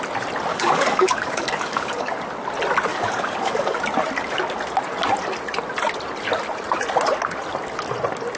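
Water trickling and gurgling: a steady wash of sound dotted with many small splashing ticks.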